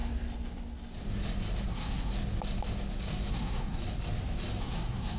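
Low room noise with a few faint clicks, two close together near the middle and one more near the end.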